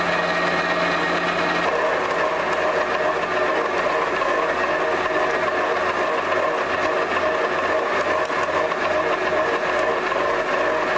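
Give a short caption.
Clay-processing machinery, a clay mixer and a pug mill, running steadily with a continuous mechanical hum made of several steady tones.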